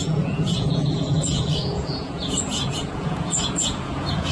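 Small sparrow giving short, high chirps every second or so, over a steady low hum.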